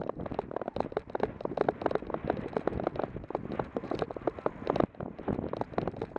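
Mountain bikes rolling fast down a loose, rutted dirt trail: a dense, continuous rattling and crunching of tyres over gravel and bike parts jolting, with wind noise on the microphone.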